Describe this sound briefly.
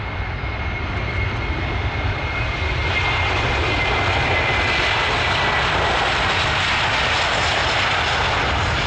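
Airbus A330 twin-engine jet airliner on its takeoff roll.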